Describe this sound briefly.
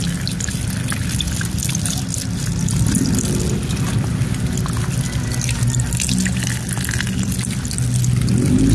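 A thin stream of water pouring and splashing onto a plastic toy tractor and trailer held in the hand, trickling and dripping off into water below.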